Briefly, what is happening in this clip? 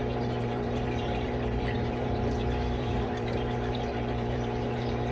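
A steady machine hum made of several held tones over a faint even hiss, unchanging throughout.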